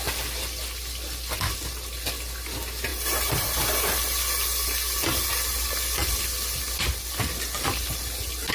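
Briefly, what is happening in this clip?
Food frying in a pan.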